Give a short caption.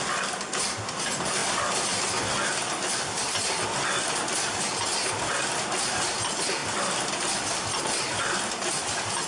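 Several Heidelberg platen letterpress presses running together in a steady mechanical clatter.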